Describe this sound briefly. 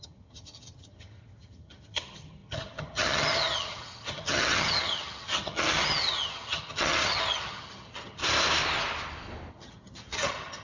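Cordless impact wrench zipping off the lug nuts of a car wheel.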